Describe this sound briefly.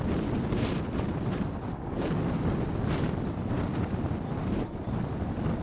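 Wind rushing over a wing-mounted camera microphone on a hang glider in flight: a dense low rumble of airflow that swells and dips in gusts.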